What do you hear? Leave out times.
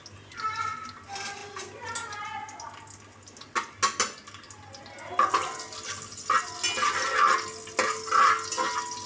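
Sliced onions and cumin seeds frying in hot oil in an aluminium pot.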